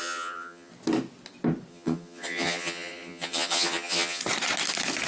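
Crinkling of a foil toy blind-bag packet being handled, busiest in the second half, with a couple of light knocks about a second in.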